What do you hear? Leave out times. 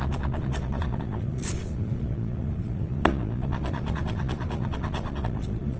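A coin scratching the coating off a scratch-off lottery ticket in quick, faint, repeated strokes, with a few louder clicks along the way.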